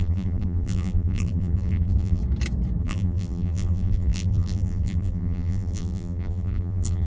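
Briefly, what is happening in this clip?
Close-up chewing and crunching of a crisp fried taco shell: many small crackles.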